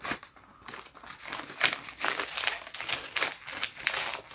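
Wrapping paper crinkling and rustling in the hands while it is folded around a small box: an irregular run of short, crackly rustles.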